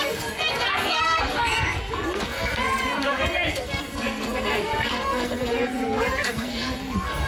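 Several people talking and calling out at once during a junior field hockey match, over a steady low outdoor rumble.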